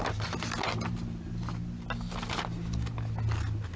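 Pages of a glossy paper catalogue being flipped quickly by hand: a run of paper rustles and page flicks, loudest in the first second, with a few more flicks about two and three and a half seconds in, over a faint low hum.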